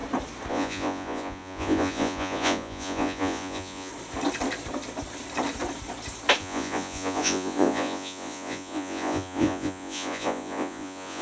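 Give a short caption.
Beko WMB91442LR front-loading washing machine in its wash, the drum tumbling wet laundry so that water sloshes and splashes with many small knocks.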